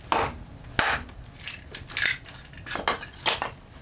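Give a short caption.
Hatchet chopping wood on a chopping block: a dozen or so sharp chops at irregular intervals.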